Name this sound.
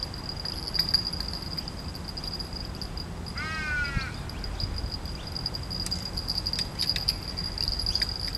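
crow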